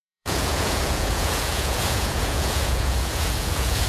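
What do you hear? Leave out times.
Silence.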